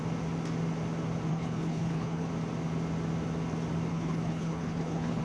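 Steady low hum and hiss of room background noise, with one faint tick about half a second in.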